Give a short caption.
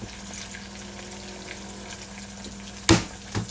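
Butter and cheese cubes sizzling faintly in a small stainless saucepan on a low electric burner, over a steady low hum.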